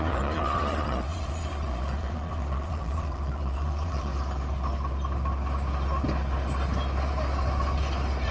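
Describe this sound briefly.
Mini bulldozer engine running steadily under work, a constant low hum with machinery noise over it.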